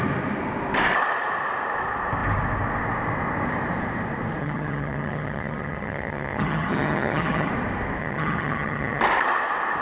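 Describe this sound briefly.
Handball rally on an indoor four-wall court: the hard rubber ball is struck by hand and slaps off the walls and floor in a few sharp hits, each one echoing around the enclosed court.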